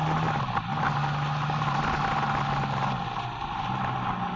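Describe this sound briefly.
Motorcycle engine running as the bike rides down a winding mountain road, heard from an onboard camera with wind rush over the microphone.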